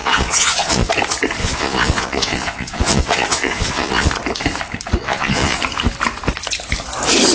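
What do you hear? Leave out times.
A person chewing an oversized mouthful of salmon nigiri sushi close to the microphone: a constant run of wet mouth clicks and smacks as the fish and rice are worked down.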